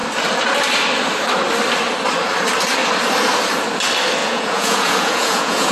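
Ice hockey play in a rink: skates scraping and carving the ice in a steady rush of noise, with scattered sharp clacks of sticks and puck.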